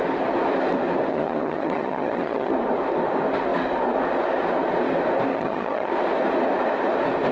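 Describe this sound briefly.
A train running on rails, heard from the driver's cab: a steady rumble of wheels and running gear, with scattered sharp clicks as the wheels cross rail joints and switches.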